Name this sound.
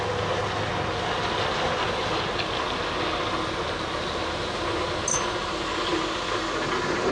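dump truck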